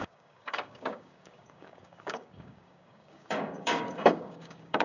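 A handful of short metallic clinks and knocks, scattered and irregular, the loudest a quick cluster about four seconds in: collar buckles and hardware being handled as hunting collars are fitted onto a hound standing on a truck tailgate.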